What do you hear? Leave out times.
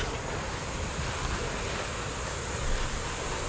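Dogs panting in a sandy play yard.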